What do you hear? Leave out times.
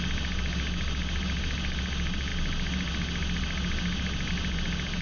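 Aircraft engines and airflow heard from inside the cockpit in flight: a steady loud drone with a deep hum and a few constant tones, unchanging throughout.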